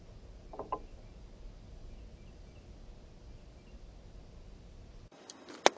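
A steady low rumble, then near the end two sharp clicks as a new seal is worked by hand onto the hydraulic lift cylinder's piston; the first click is the loudest.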